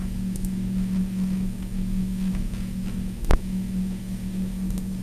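A steady low hum, one constant tone, under a few faint computer-mouse clicks, with a single sharp click about three and a half seconds in.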